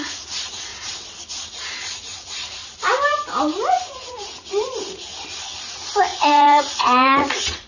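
Chalk scribbling on a wooden easel chalkboard, a scratchy rubbing in quick back-and-forth strokes, about three a second. A toddler vocalizes wordlessly in the middle, with a louder short vocal sound near the end.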